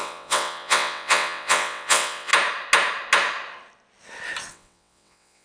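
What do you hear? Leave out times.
Hammer striking a transfer punch through the holes of an MDF template to mark the steel sawmill upright: two light taps.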